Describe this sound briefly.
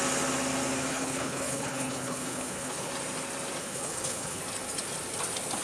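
New Holland T7.190 tractor's diesel engine running steadily as it pulls a working Grimme CS 150 Combi Star clod and stone separator through the soil.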